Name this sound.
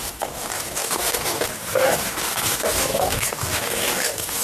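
packing paper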